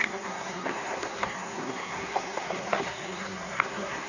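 A steady low insect buzz with scattered short high chirps, over the ambience of a rainforest river.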